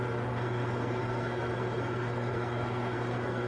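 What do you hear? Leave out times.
Grizzly G4003G gear-head metal lathe running steadily with a backing plate spinning in it, taking a light finishing cut of about a thousandth off the plate's register.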